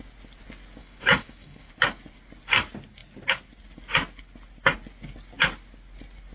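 Metal spatula striking a pan of frying food on a camp stove, seven sharp taps about two-thirds of a second apart as the food is chopped and turned, over a faint sizzle.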